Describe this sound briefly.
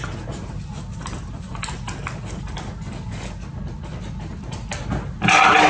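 Paper and cardstock being handled and trimmed with scissors: quiet rustles and small clicks.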